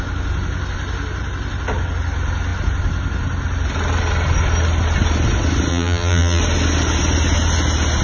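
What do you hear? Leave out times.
Gentec GE970 hydraulic plate compactor vibrating a wooden pile down into the bottom: a steady low mechanical hum and rumble.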